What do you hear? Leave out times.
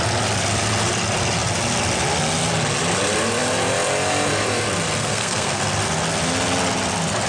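Engines of several compact demolition derby cars running and revving at once.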